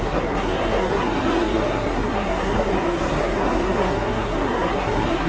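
Steady background drone with a low, even hum and no distinct events.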